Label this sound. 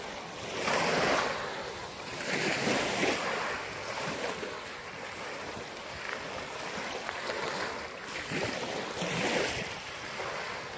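sea waves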